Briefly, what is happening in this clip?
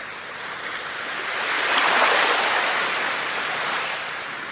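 Small sea waves washing up on a sandy beach.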